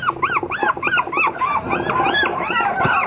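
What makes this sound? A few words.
puppy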